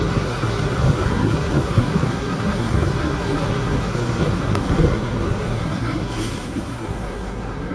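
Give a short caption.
JCB Fastrac 4220's 6.6-litre six-cylinder diesel running steadily under load.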